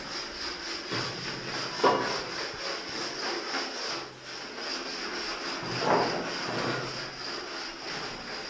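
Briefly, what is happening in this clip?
Steady abrasive rubbing on a surface.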